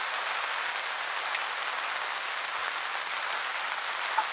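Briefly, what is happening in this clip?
Rain falling steadily, an even hiss with an occasional louder drop.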